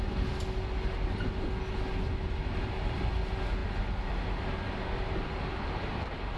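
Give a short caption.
Running noise inside a 115-series electric train's motor car at speed: a steady rumble with the traction motors' hum holding one tone.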